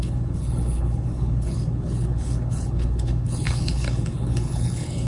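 Pencil scratching across printer paper in a run of short, uneven strokes as drawn lines are retraced to darken them, over a steady low hum.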